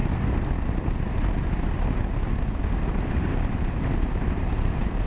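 KTM 790 Adventure motorcycle cruising at about 60 mph: a steady, low rumble of wind and engine noise with no change in pace.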